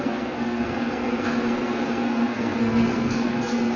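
A steady low machine hum with a couple of faint metallic clinks about a second and a half and three seconds in.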